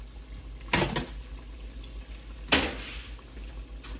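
A wire-mesh skimmer knocking against a stainless steel frying pot twice, about a second in and again near three seconds, each strike with a short metallic ring. Under it is the faint sizzle of dough deep-frying in oil.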